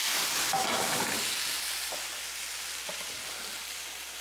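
Chicken breast slices and finely chopped onion sizzling in a hot frying pan over a gas flame, with a couple of clatters as the pan is tossed in the first second. The sizzle then dies down steadily.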